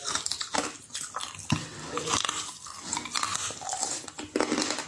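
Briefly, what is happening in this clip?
A person biting into and chewing a block of ice.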